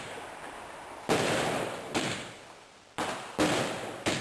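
Fireworks exploding: about five sharp bangs at irregular intervals, each fading away over a second or so.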